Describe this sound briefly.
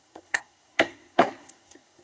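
Repeated sharp chopping strikes of a tool on wood, coming in irregular runs of a few blows.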